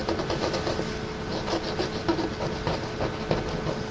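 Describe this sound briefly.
A thin ink-dipped stick scratching across paper in quick scribbling strokes.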